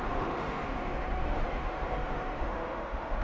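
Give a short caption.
Shinano Railway 115-series electric train passing close by.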